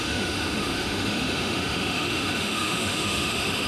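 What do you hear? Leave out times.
Steam locomotive 90775, a WD Austerity 2-10-0, drifting in slowly with a steady hiss of steam that grows gradually louder.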